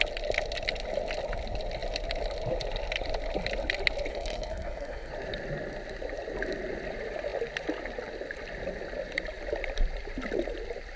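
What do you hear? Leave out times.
Muffled underwater water noise: water gurgling and bubbling with small crackles.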